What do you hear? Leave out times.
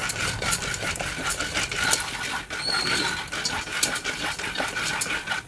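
Raw corn kernels stirred in hot oil with a wooden spatula in an aluminium pressure cooker: a steady sizzle with many quick scraping clicks as the kernels are pushed around. The kernels have not yet begun to pop.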